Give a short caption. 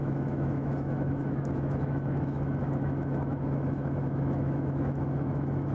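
Interior of a British Rail Class 158 diesel multiple unit under way: a steady low drone from the underfloor diesel engine and running gear, with a faint high whine that rises slowly in pitch as the train gathers speed.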